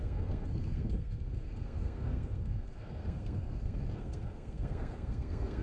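Mountain bike ridden fast down a dirt trail: knobby tyres rumbling over packed dirt and roots, with a steady stream of sharp rattles and knocks from the bike over bumps. Wind buffets the helmet or chest camera's microphone.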